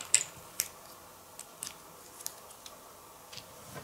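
Plastic K'nex rods and connectors clicking faintly as they are handled and fitted together, with a few scattered clicks and the sharpest one near the start.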